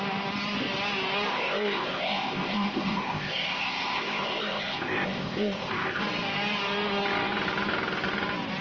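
Dirt bike engine revving up and down over and over as the bike is ridden in tight circles, with a steadier engine drone underneath.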